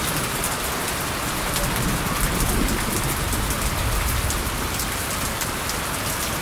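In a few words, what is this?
thunderstorm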